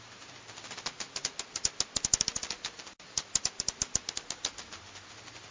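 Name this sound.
bat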